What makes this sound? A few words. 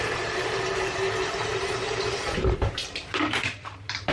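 water tap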